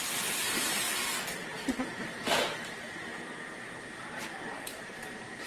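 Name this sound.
cordless drill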